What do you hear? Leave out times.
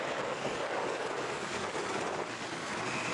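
Sport motorcycle riding at highway speed: wind rush and a steady engine note.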